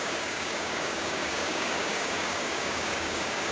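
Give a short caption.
Heavy rain pouring steadily onto trees, plants and wet paved ground: a loud, even hiss of falling water with no breaks.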